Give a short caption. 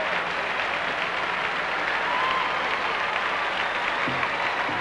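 A large theatre audience applauding steadily, with scattered cheering voices in the clapping.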